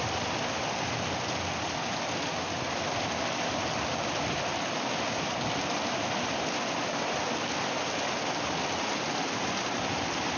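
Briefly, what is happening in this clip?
Heavy rain falling steadily onto a flat concrete roof, splashing into standing water.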